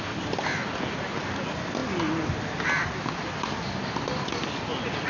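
Tennis balls struck by rackets and bouncing on grass: scattered sharp pops, the loudest about a third of half a second in and again about three and a half seconds in, with faint calls in the background.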